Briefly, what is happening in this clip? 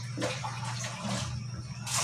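Pinakbet broth boiling hard in a wok on a gas stove: a bubbling hiss that swells and fades, with a few sharp clicks.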